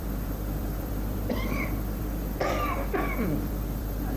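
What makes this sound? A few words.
cough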